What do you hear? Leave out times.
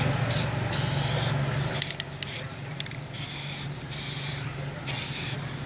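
Aerosol spray paint can hissing in many short bursts, stopping and starting, as paint is sprayed onto a metal tube frame.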